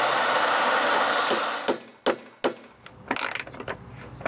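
Power drill driving a long bit through wood, running steadily with a high whine for about two seconds and then stopping. A series of sharp clicks and knocks follows as a wrench tightens a nut on a carriage bolt.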